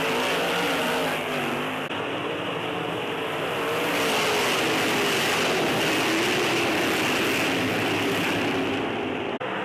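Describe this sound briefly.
A pack of winged 358 sprint cars racing on a dirt oval, their 358-cubic-inch V8 engines running at full throttle in overlapping, shifting pitches. The sound swells and eases several times as the cars pass.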